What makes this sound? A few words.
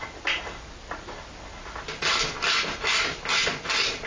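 ratchet wrench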